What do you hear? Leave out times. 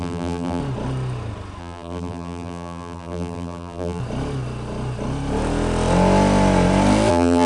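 Bajaj Pulsar 200RS single-cylinder engine breathing through its stock air filter while the bike is ridden.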